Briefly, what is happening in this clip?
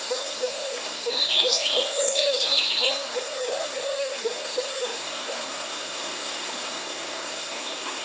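Wild birds singing outdoors.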